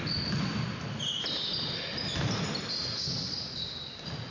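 A basketball is dribbled on an indoor court, its bounces thudding over and over, while players' sneakers squeak on the floor in short, high chirps.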